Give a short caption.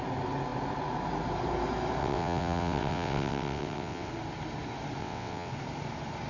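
Hino RM2PSS Grandeza coach's diesel engine pulling through the junction.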